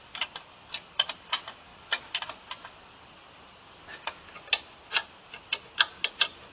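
Irregular sharp clicks and light knocks of hand-tool work on a wooden pole frame, in short clusters a few tenths of a second apart, with a pause around the middle and a busier run in the second half.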